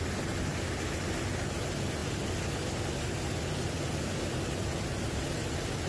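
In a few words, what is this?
waterfall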